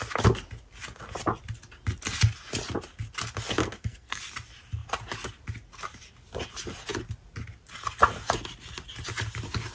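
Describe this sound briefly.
Paper sticker-book pages being leafed through by hand: faint, irregular rustles and flicks of the sheets as they are lifted and turned.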